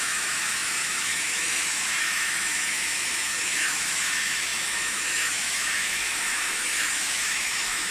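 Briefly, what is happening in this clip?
Dyson Airwrap with its soft smoothing brush attachment running on full heat and full speed: a steady rush of blown air with a faint high whine, brushed through hair, with a few soft knocks from handling.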